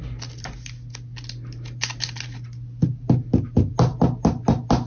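A sleeved trading card being worked into a rigid plastic top loader, with faint plastic scrapes and clicks, then about nine quick, sharp taps over two seconds starting about three seconds in, as the top loader is knocked against the table to seat the card.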